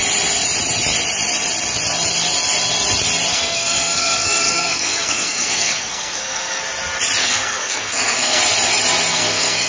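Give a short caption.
Angle grinder grinding a weld smooth on a mild-steel round-pipe stair handrail.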